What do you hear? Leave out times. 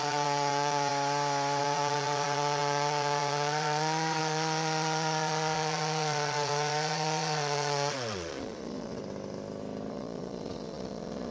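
Small two-stroke pruning chainsaw running: it idles, is revved up and down several times.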